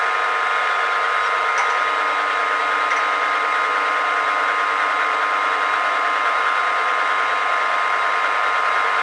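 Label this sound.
milling machine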